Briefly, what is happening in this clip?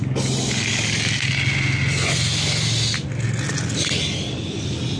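Small plastic toy fire trucks pushed by hand over rough concrete: the wheels and plastic body scrape and rattle on the gritty surface, with a few sharp clicks.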